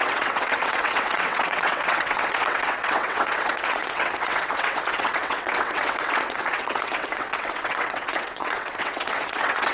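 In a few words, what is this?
crowd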